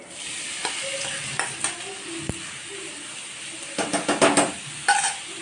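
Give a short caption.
Grated papaya dropped into hot oil in a nonstick kadai, setting off a steady sizzle.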